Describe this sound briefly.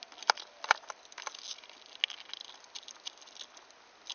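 Irregular light clicks, taps and scrapes of a screwdriver tip and fingers working on a plastic power-meter case and its circuit board.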